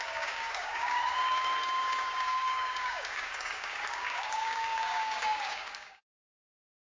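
Audience applauding and cheering, with long held calls over the clapping; it drops away sharply and cuts off near the end.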